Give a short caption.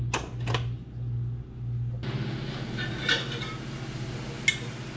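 Kitchen work sounds: water splashing in a stainless steel sink, and scattered knocks and clatters of pots, dishes and utensils on the counter, over a low pulsing hum.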